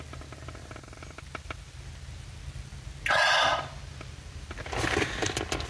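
A woman's single breathy sigh about three seconds in, over a quiet low hum, followed by faint rustling of fabric near the end.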